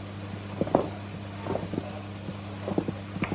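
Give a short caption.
Soft rustles and scattered light clicks of hair being gathered and tied into a ponytail by hand, over a steady low electrical hum.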